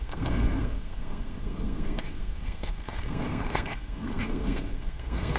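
Light clicks and scrapes of masking tape being laid and pressed down onto a plastic model panel, over a faint low hum.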